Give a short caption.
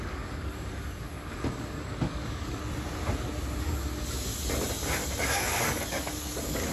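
High Speed Train running slowly under diesel power: a steady low engine rumble with wheels squealing on the curve and clicking over rail joints, heard from a window of the train.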